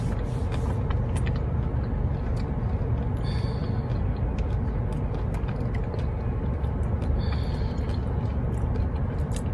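A crunchy snack being chewed close to the microphone, with scattered small crackles and clicks, over the steady low rumble inside a car's cabin.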